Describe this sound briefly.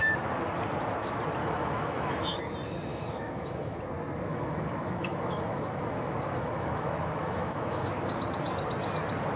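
Red-winged blackbirds and geese calling in the background.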